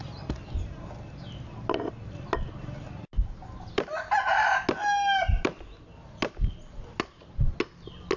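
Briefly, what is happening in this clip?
Hammer blows chopping through a beef oxtail on a wooden chopping block.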